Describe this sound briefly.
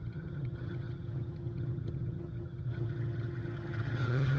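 Four-cylinder dirt-track stock car engine heard loud from inside the cockpit.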